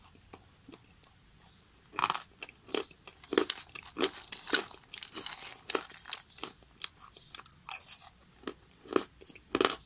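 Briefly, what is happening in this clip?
Close-miked chewing of hard, crunchy chunks of edible clay.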